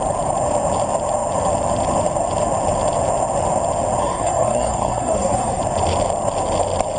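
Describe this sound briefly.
Steady rush of wind buffeting a handlebar-mounted camera on a road bike descending at speed.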